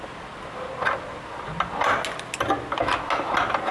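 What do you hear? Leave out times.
Irregular clicks and small knocks of banana-plug leads being handled, pulled from and pushed into the sockets of a plastic circuit board.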